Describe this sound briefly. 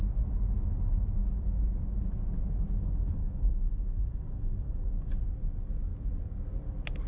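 Steady low rumble of a car driving, heard from inside the cabin: road and engine noise.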